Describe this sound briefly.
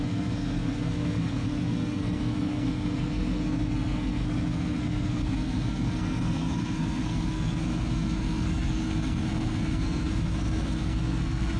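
Helicopter in flight heard from inside the cockpit: a steady, loud engine and rotor drone with a constant hum.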